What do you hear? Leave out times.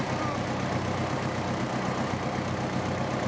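Engine of an open farm utility vehicle idling steadily: an even, low drone with a constant hiss over it.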